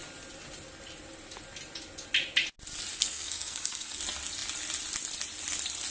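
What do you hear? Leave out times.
Shallots, garlic and shrimp sizzling in hot oil in a wok, stirred and scraped with a metal spatula.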